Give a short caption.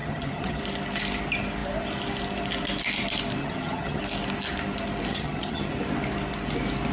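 Hard-boiled egg being cracked and peeled by hand.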